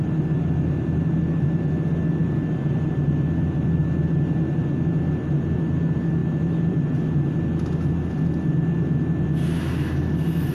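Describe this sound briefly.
Steady low hum inside a stationary Nankai Koya Line electric train car.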